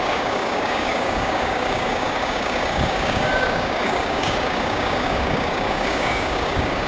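Heavy diesel truck engine running steadily.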